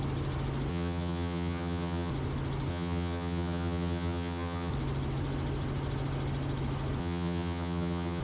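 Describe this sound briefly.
Robinson R44 helicopter in flight heard inside its cockpit: the steady drone of its engine and rotors, a constant low hum over an even rushing noise.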